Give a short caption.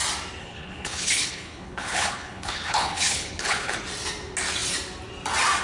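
Steel trowel scraping and slapping wet cement mortar onto a rough concrete stair side and scooping it off a hawk.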